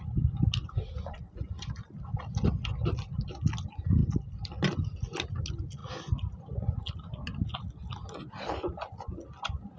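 Close-up chewing and lip-smacking of people eating rice and chicken curry by hand, with many irregular short wet clicks from mouths and fingers.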